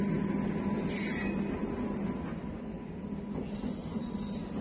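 Electric locomotive and container freight wagons passing close by at speed: a steady heavy rumble of wheels on rail, with a brief high screech about one and a half seconds in.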